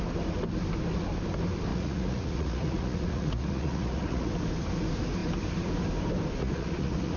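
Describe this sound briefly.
Narrow-gauge train running steadily along the line, heard from the locomotive cab: a loud, unbroken drone of running noise.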